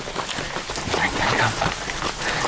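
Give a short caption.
Wet neoprene wetsuit being peeled off the arms: irregular rubbing, squeaking and slapping of the stretched rubber against skin, with hard breaths in between.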